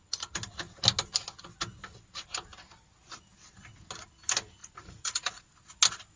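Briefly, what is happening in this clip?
Irregular metallic clicks and clinks of a spanner working the carburettor's 10 mm mounting nuts as they are tightened.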